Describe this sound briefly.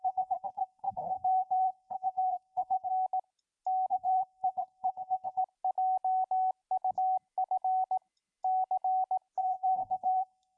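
Morse code sent as a steady tone near 750 Hz, keyed on and off at 18 words per minute by FLDigi while the Yaesu FT-991A transmits a CQ call.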